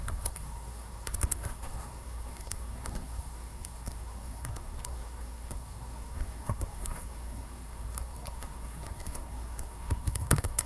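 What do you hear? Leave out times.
Computer keyboard typing and mouse clicking, irregular scattered clicks over a faint steady hum.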